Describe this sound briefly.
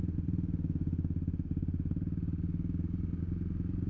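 Yamaha scooter engine running steadily at cruising speed, heard from the rider's seat.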